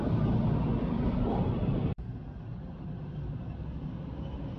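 TTC T1 subway train moving past close by, with a steady heavy rumble of wheels and motors. The sound cuts off abruptly about one and a half seconds in, and a quieter rumble follows as another subway train approaches from a distance, growing louder near the end.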